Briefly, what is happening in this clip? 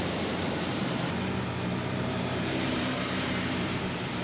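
Motorcycle engine running at steady road speed, with wind rushing over the microphone.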